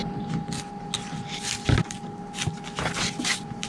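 A knife trimming the edge of a corrugated plastic (Coroplast) winglet: a run of short, irregular scraping strokes, with one heavier knock about two seconds in.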